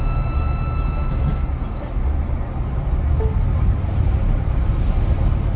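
Steady road noise inside a moving pickup truck's cab: a low rumble of engine and tyres, with a faint high whine that fades out about one and a half seconds in.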